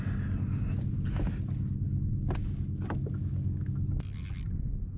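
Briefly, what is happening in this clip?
A steady low mechanical hum on a small fishing boat, with a few sharp knocks and clunks as a redfish is handled over a landing net on the deck.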